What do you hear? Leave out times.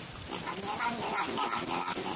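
Domestic cat making long, pulsing murmuring calls while licking food off fingertips.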